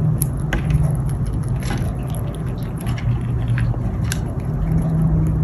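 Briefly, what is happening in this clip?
Fox squirrel chewing and nibbling a nut snack: faint, scattered small crunches and clicks.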